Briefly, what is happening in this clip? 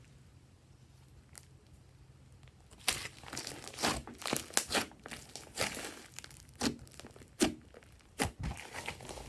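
Hands stretching and squeezing a large mass of glossy slime, making strings of sticky pops and clicks.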